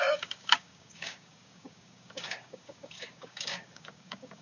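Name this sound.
rooster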